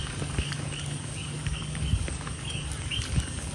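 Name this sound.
camping stove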